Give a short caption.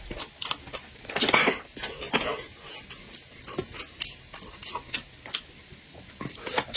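Close-miked eating sounds: wet chewing, lip-smacking and finger-sucking.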